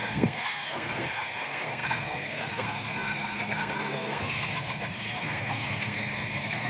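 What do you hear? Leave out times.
Garden hose spray nozzle giving a steady hiss of water, a gentle rain-like shower rinsing a truck's engine bay.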